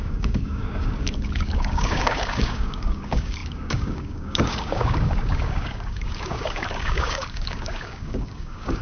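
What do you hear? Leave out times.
Water splashing and lapping around a Field & Stream Eagle Talon 12 kayak on the move, in short irregular splashes, over a steady wind rumble on the microphone.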